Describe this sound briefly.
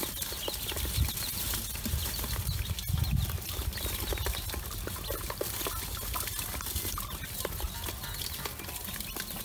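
Pekin ducklings peeping and pecking at feed in a steel bowl, a steady crackle of small ticks.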